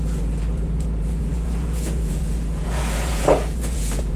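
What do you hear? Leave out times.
Hands rubbing and kneading over a person's hair and face during a head and jaw massage, faint under a steady low room hum.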